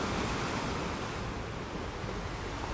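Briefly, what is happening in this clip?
Underwater ambient noise picked up through a diving camera's housing.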